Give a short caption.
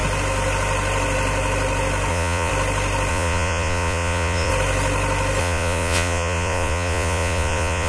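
Diesel engines of a tractor and a backhoe loader idling steadily.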